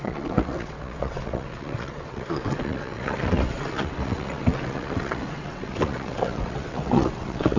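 Jeep Wrangler Rubicon crawling slowly down a rock ledge: a low engine rumble with scattered knocks and scrapes as the tyres and underbody work over the rock.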